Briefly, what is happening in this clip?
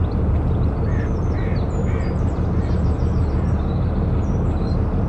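Narrowboat's diesel engine running steadily at cruising speed, a low even note.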